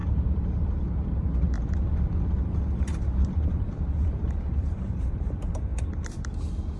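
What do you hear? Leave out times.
Steady low rumble of a vehicle driving along a paved road, heard from inside the cab: engine and tyre noise.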